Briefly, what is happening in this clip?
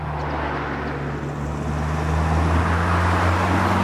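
BMW 5 Series Touring estate car driving by several times: engine running with tyre noise, each pass swelling to a peak and fading, two of them cut off suddenly. The engine note rises a couple of times as the car accelerates.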